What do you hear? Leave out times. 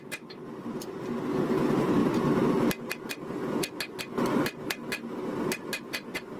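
Electric arc welding crackling and sputtering in several runs with short breaks, tacking the layered steel billet together.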